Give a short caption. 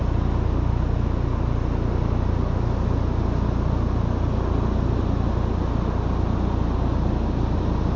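Wind blowing over the microphone on an open beach with surf behind it: a steady noise with a strong low rumble.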